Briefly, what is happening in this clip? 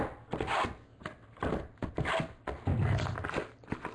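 Plastic shrink wrap being torn and crinkled off a sealed box of 2011 Topps Marquee baseball cards, in irregular rustles and crackles.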